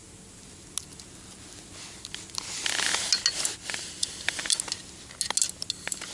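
Hands unhooking and handling a wet, freshly caught crucian carp: scattered sharp clicks and wet squelches, busiest from about halfway in.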